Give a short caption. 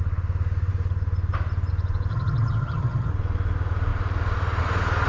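BMW R1150GS boxer-twin engine running steadily.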